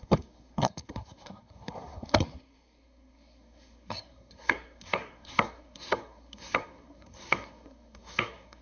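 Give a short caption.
Chef's knife chopping a peeled vegetable on a wooden cutting board.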